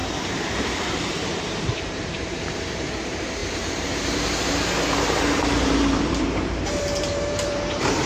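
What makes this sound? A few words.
tram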